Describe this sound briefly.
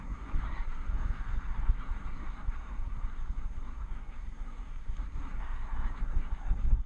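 Wind buffeting the microphone of a camera on a moving mountain bike.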